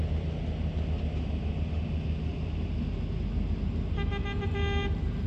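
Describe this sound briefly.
Diesel engines of rail maintenance-of-way track machines rumbling as they travel along the rails.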